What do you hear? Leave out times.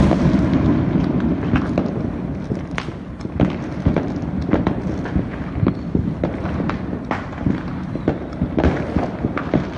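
Fireworks exploding.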